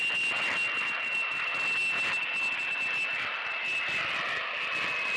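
Jet airliner engines running in a low flyover: a steady rush of noise with a strong high whine that drifts slowly down in pitch.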